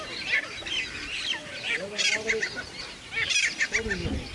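Grey francolins calling: two loud, harsh calls about two and three and a half seconds in, the second followed by a few shorter notes, among softer chirps. A low wavering tone comes and goes underneath.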